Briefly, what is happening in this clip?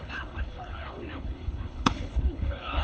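Background voices of people talking.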